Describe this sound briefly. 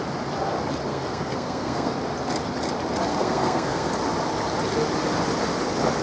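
Steady rushing noise of wind on the microphone over a boat's motor running low, with faint murmured voices now and then.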